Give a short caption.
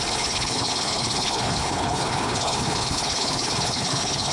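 Wood lathe running while a gouge cuts a spinning spalted-wood bowl: a steady hissing, scraping cut over the machine's hum.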